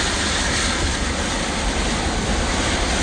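Airbus A330 MRTT's twin jet engines running at taxi power as the aircraft rolls along the taxiway, a steady, even noise.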